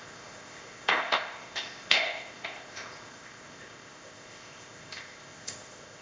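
Sharp taps and knocks on a plastic high-chair tray as a baby's hand grabs at food pieces: about six in quick succession starting about a second in, then a few single ticks later.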